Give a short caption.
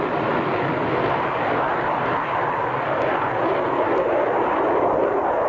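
Jet noise from a Panavia Tornado's twin RB199 turbofan engines, a steady rushing noise that stays even in loudness.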